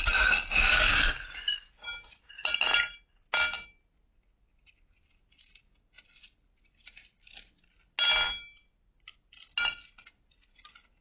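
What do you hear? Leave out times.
Pieces of rough opal clinking against each other and against the dish as they are handled.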